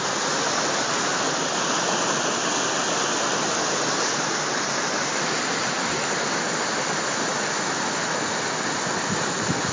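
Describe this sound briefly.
Steady rush of the River Dee flowing through a snowbound rocky gorge, with now and then a soft low bump of wind on the microphone.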